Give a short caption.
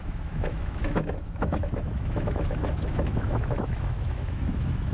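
Wind buffeting the microphone of a camera on a moving front-box cargo bike, with a steady rush of tyres on a wet, slushy road and scattered small clicks and rattles.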